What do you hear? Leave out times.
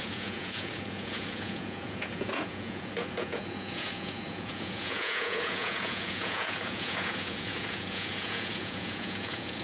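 Plastic bags of ice being handled and torn open, the bags crinkling while the ice cubes clink and clatter in short bursts.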